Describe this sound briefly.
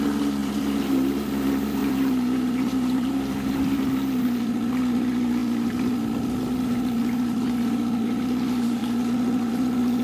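Outboard motor of a Progress aluminium motorboat running at a steady cruising speed, an even engine hum.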